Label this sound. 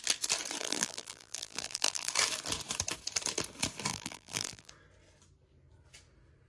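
card pack wrapper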